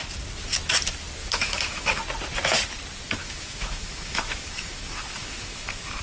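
Handling of paper and card: a CD slid from its cardboard sleeve, then printed booklets lifted and shuffled, giving light rustling and a scatter of small clicks and taps, the sharpest about two and a half seconds in.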